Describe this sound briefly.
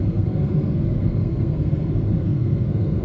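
Boeing 777-300ER's GE90-115B jet engine and airflow heard from inside the cabin during climb-out: a loud, steady low roar with a faint hum.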